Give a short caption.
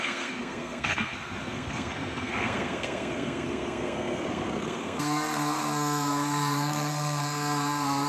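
Two-stroke gas chainsaw running at high throttle while cutting a tree limb. Its engine note holds steady for long stretches, shifting as it works through the wood.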